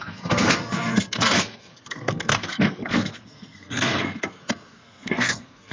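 An SUV crashing and rolling onto its side: a series of loud, irregular crunches and scrapes, heaviest in the first two seconds, then sporadic clatter. Heard through a home security camera's microphone.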